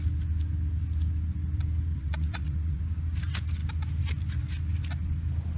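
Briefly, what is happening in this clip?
Gloved fingers handling a small dirt-caked brass lamp part: scattered faint clicks and crackles over a steady low rumble.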